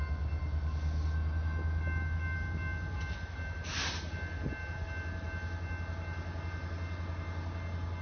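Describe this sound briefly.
Freight train of boxcars and covered hoppers rolling past over a road crossing.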